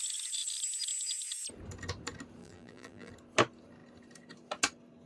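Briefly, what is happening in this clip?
CNC router spindle running at a high pitch as a small end mill cuts through plywood.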